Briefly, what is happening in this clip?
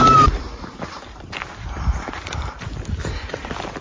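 Footsteps of people walking on a gravel trail: scattered, irregular steps.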